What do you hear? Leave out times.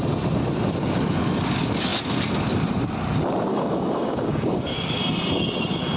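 Steady vehicle and road noise from riding along a highway, with wind on the microphone.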